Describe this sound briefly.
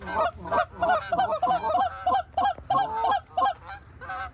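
Canada goose honks and clucks.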